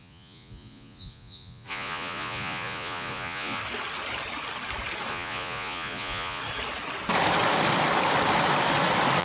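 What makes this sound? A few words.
stream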